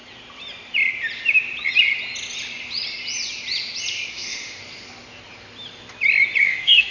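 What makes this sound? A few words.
bird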